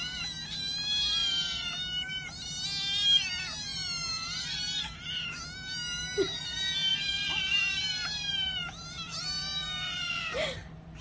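A litter of small black kittens mewing nonstop, several high-pitched mews overlapping at once.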